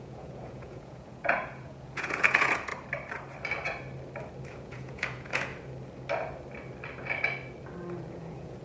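A tarot deck shuffled by hand: cards rustling and slapping together in a series of short bursts, the busiest about one and a half to two and a half seconds in, over a faint steady low hum.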